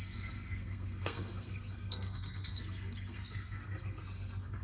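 A bird gives a short, very high trill of six or seven quick notes about two seconds in, over a steady low hum.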